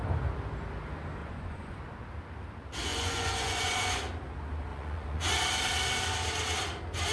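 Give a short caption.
Battery-powered electric winch of a pickup-truck boat loader hoisting a dinghy.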